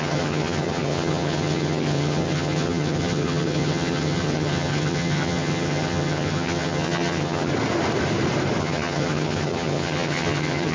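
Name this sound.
rain and floodwater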